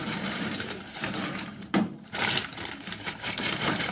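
Plastic bag of vegetables crinkling and rustling as it is handled, with a sharper rustle about one and a half seconds in.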